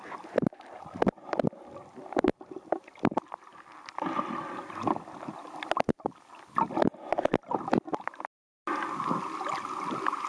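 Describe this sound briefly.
Underwater sound picked up by a waterproof compact camera while snorkelling: water moving against the camera, with scattered clicks and crackles.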